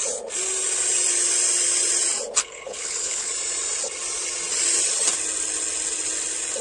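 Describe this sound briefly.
Small electric motors of a Huina 1594 RC excavator running with a high whine.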